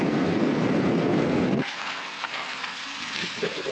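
Steady road and tyre noise of a vehicle driving on a highway, heard from inside the cab. About two seconds in it cuts to a fainter outdoor hiss.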